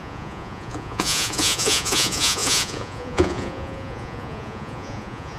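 Clear paint protection film crackling and rustling for about a second and a half as it is pulled and repositioned on a car bumper, followed by a single sharp tap.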